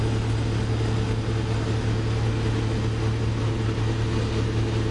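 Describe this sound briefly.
Steady drone of a ship's running machinery: a continuous low hum with a few fixed tones above it.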